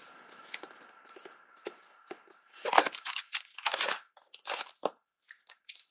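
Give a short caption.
Cardboard phone retail boxes and packaging being handled on a desk.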